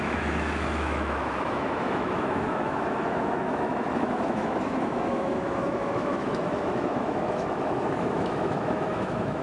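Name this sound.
tram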